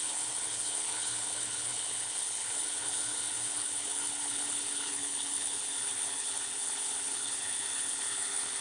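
Cordless drill running steadily at constant speed, a small bit cutting into the half-inch-thick aluminum reservoir cap of a Bilstein remote reservoir shock. It makes a continuous whine with a hiss over it.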